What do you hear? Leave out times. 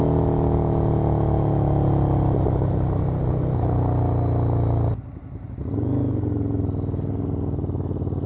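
Ducati Monster 1100 Evo's air-cooled L-twin engine, exhaling through a Termignoni silencer while the bike is ridden.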